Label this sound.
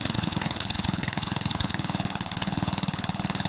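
lawn mower engine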